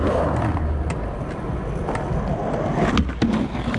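Skateboard wheels rolling over concrete, then near the end two sharp knocks as the skater pops an ollie and the truck lands on the concrete ledge to start a frontside Smith grind.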